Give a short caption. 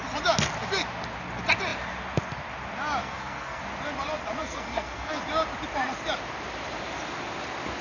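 Distant, indistinct voices calling and chattering.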